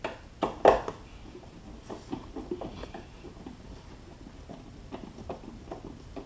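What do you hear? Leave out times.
Hand-tool work on a car's floor: light clicking and ticking of a screwdriver working at screws and small parts, broken by a few sharper metal knocks.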